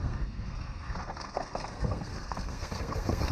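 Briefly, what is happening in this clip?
Mountain bike rattling and clicking as it rides fast over a rough dirt trail, with a steady rumble of wind on the helmet camera's microphone.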